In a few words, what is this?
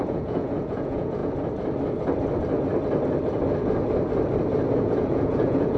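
train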